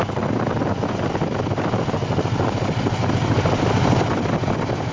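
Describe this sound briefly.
Touring motorcycle riding at road speed, heard from a camera mounted on the bike: a steady engine drone under wind and road noise.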